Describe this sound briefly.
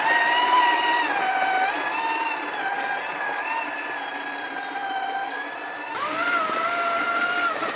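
Electric motor and gearbox of a 1/8-scale Traction Hobby KM5 G550 RC crawler whining as it crawls over rocks, the pitch rising and falling with the throttle. The sound jumps abruptly several times.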